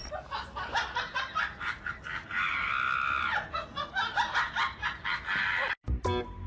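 People laughing in short, choppy bursts, with a longer high-pitched cry about two seconds in.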